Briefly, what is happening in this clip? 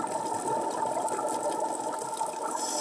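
Scuba diver breathing through a regulator underwater.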